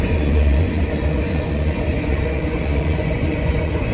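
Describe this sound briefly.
Freight train of empty steel hopper cars rolling past close by, a steady sound of wheels running on rail with strong low rumble.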